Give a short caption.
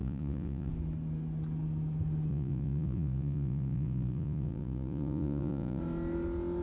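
Honda Prelude's swapped G23 four-cylinder engine heard from inside the cabin, pulling along at a steady drone.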